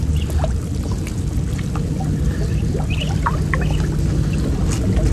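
Water sloshing and splashing around a person wading chest-deep in a river, with small drips and splashes as a gill net and its bamboo poles are handled, over a steady low rumble.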